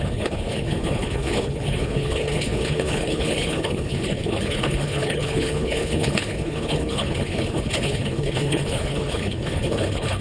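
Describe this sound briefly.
Rally car's engine accelerating hard through the gears on gravel, heard from inside the cabin: the revs climb, break off at each shift and climb again.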